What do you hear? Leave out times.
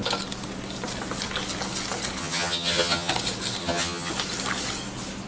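Metal kitchen utensils clinking, tapping and scraping against pans and dishes while food is stirred.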